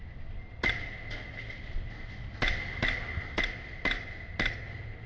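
Airsoft gun fired in single shots: six sharp cracks, one about a second in and then five in quick, uneven succession over the next two seconds.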